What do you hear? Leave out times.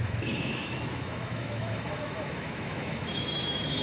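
Traffic driving through a flooded underpass: vehicle engines running and water splashing and washing under tyres, with voices in the background.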